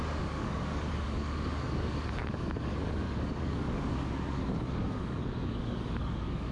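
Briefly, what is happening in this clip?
BMW R1200GS Adventure's liquid-cooled boxer-twin engine running at road speed, its pitch drifting gently up and down, under steady wind rushing over the microphone.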